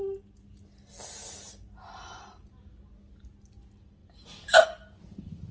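A woman hiccups once, sharply, about four and a half seconds in; it is the loudest sound. Before it come a brief closed-mouth 'mm' and a couple of breaths.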